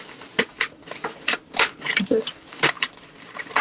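A sheet of paper being folded and creased by hand: a run of short, irregular crisp crackles and taps as the paper is pressed and bent.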